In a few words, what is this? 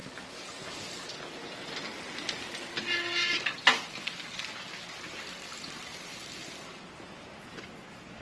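metal ring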